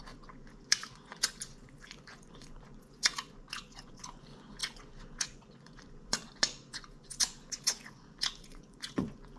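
A person chewing crispy food up close, with sharp, irregular crunches throughout.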